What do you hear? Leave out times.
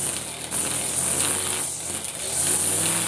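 Backpack brush cutter's small engine running while cutting grass, revving up and dropping back again and again as the throttle is worked.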